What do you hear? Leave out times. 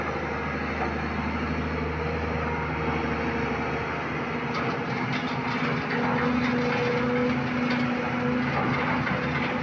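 Kobelco SK200 hydraulic excavator's diesel engine running steadily as it digs and swings.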